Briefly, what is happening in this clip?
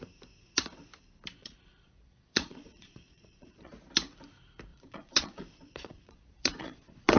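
Irregular sharp clicks and knocks from a hand tool working the nails left in a cowboy boot's heel seat after its plastic heel block has been pulled off.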